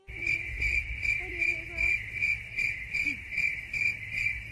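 Steady, high-pitched cricket-like chirping, pulsing evenly about five times a second.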